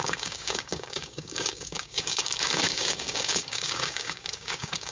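Black plastic poly mailer bag crinkling and rustling in irregular bursts as it is handled and pulled at with the hands.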